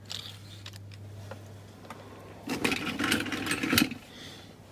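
Small die-cast toy vehicles being handled and set down on a mat: a few faint clicks, then about a second and a half of rattling and clinking near the middle.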